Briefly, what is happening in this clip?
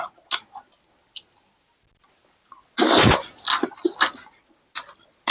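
People eating rice and curry with their hands, with soft wet chewing smacks and clicks.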